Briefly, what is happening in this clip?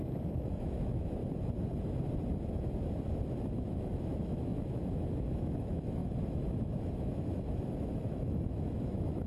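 Steady wind rush over a helmet-mounted camera's microphone at road speed on a Honda ST1300 touring motorcycle, with the bike's engine and tyres underneath. The noise is loud, low and unbroken, with no gear changes or revs standing out.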